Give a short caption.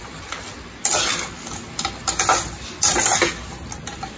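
Steel spatula scraping and clinking against a metal kadai in irregular strokes, stirring fried gram-flour sevu to coat it in sugar syrup.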